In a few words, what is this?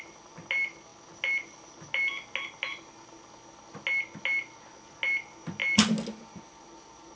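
keypad safe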